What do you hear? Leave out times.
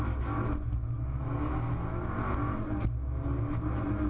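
Fiat 500 Abarth Assetto Corse's turbocharged 1.4-litre four-cylinder engine heard from inside the race car's cabin under hard acceleration, its pitch rising and falling again and again through gear changes and corners.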